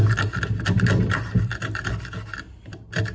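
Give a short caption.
Wood chisel paring softwood by hand pressure, shaving waste from the floor of a housing joint in a run of short scraping cuts.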